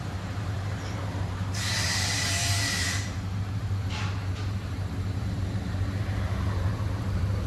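1971 Chevelle SS V8 idling steadily through a true dual exhaust with an H-pipe and Flowmaster Super 10 mufflers; the engine has an exhaust manifold leak. A brief hissing rush comes about one and a half seconds in, and the idle sounds a little louder near the end.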